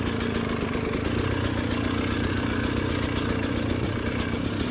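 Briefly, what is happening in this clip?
Off-road motorcycle engine running steadily under throttle while ridden.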